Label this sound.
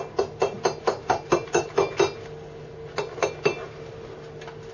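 mallet and chisel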